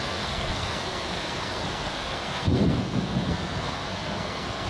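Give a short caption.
Heavy rain pouring down in strong wind, a steady rushing hiss with trees tossing in the gusts.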